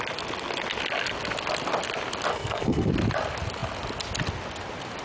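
Scattered light clicks and knocks at an uneven pace, with a brief low rumble about three seconds in.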